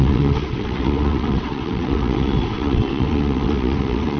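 A steady low rumble with a faint hiss above it, dipping slightly about half a second in.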